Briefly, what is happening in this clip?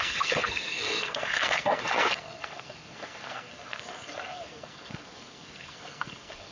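Water and mud splashing and sloshing as a pair of water buffalo drag a wooden harrow through a flooded rice paddy.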